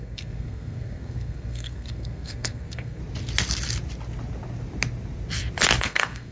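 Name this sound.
plastic bag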